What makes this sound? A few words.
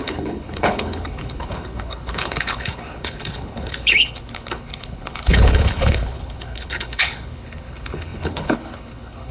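budgie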